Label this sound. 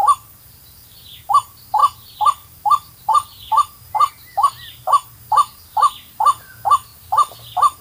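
waterhen call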